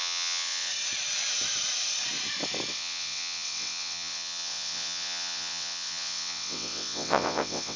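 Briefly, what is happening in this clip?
Radio-controlled model helicopter flying.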